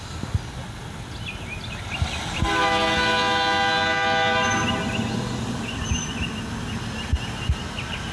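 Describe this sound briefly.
Diesel locomotive's multi-note air horn sounding the grade-crossing signal as LDRR 1504 approaches: two long blasts, a short one and a long one. Two more long blasts follow later.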